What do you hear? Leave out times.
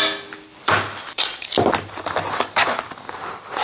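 Hands working a small craft-stick and battery-holder assembly and a thin black plastic food container.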